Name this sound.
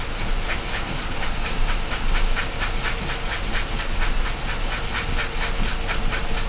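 abrasive paste rubbing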